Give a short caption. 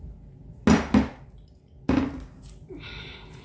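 Eating and drinking sounds: milk sipped from a mug and food being chewed, with small mouth clicks throughout.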